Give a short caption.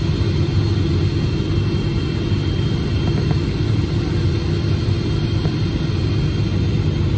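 Steady cabin noise inside a Boeing 777-300ER airliner flying at low altitude on approach: a constant low rumble of airflow and its GE90 engines, with a few steady hums and no change throughout.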